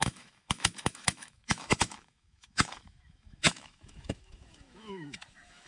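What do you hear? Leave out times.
A volley of about a dozen shotgun blasts from several hunters firing Benelli Super Black Eagle inertia-driven semi-automatic shotguns.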